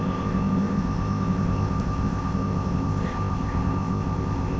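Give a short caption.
Inside the cabin of a jet airliner on final approach: steady jet engine drone and airflow noise.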